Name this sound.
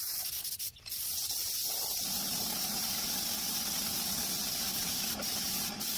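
spray gun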